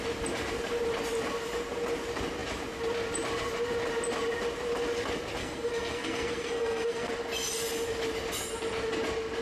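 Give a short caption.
Tokyo Metro 10000 series electric train running across pointwork, its wheels clacking over rail joints and switches again and again. A steady tone sounds under the clacking throughout.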